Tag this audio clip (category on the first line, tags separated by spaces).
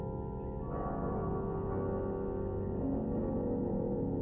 Soundscapes > Other
dischordant wind strings swells storm